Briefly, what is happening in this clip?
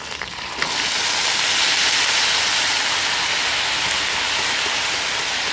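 Vegetables sizzling in hot oil in a large iron kadai while a metal spatula stirs and scrapes against the pan.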